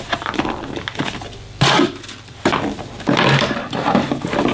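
Cardboard packaging being handled as an insert is lifted out of a box: a series of scraping, knocking and rustling bumps, the loudest about two seconds in and more from about three seconds on.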